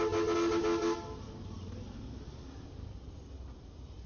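A vehicle horn sounds loudly once for about a second, two steady tones together, then stops. A low steady rumble continues underneath.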